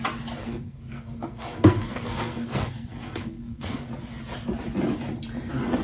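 Cardboard shipping box being opened and handled by hand: scattered rustling and scraping of the flaps, with a single knock about one and a half seconds in.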